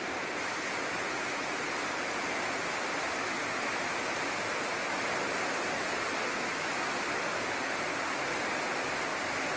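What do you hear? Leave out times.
Water rushing through a river sluice gate at full flow, a steady, unbroken rush.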